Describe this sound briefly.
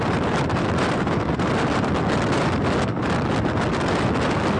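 Wind rushing over the microphone held out of a moving passenger train's open door, buffeting steadily over the running noise of the coach on the rails.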